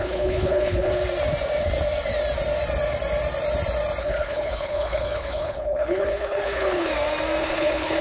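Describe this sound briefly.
Small electric motors of a Huina 1593 1/14-scale RC excavator whining as it digs soil.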